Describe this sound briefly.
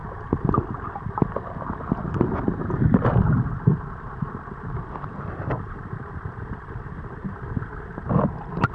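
Sea water sloshing and bubbling around a camera held just under the surface.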